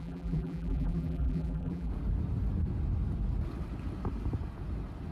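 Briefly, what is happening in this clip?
Wind buffeting the phone's microphone from a moving car with the window open, an uneven low rumble over the car's road noise.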